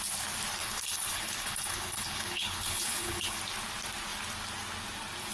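Chekodilu frying in hot oil in a steel kadai: a steady sizzle of bubbling oil, with scattered sharp pops and crackles.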